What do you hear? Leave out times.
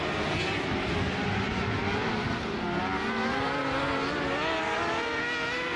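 Several kartcross buggies racing on a dirt track, their high-revving motorcycle engines overlapping and rising and falling in pitch as they accelerate and lift off.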